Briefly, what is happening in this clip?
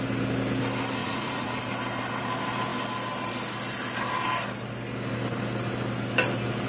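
Bandsaw running without cutting, a steady motor and blade hum.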